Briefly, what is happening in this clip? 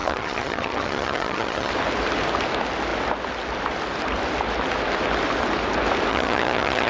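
Steady rain falling: an even, dense hiss with small scattered ticks of drops.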